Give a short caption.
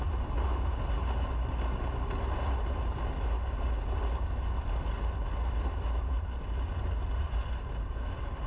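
Motorcycle riding along at steady speed: engine and wind noise make a continuous rumble with no breaks.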